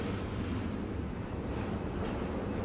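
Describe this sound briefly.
Freight train of flatcars carrying intermodal garbage containers rolling past, its steel wheels on the rails making a steady low rumble.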